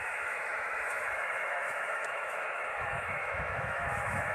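Steady hiss of an amateur radio receiver's speaker, the narrow band of receiver noise with no station coming through, part of a home-built 78 GHz microwave rig. Low rumbles join in about halfway through.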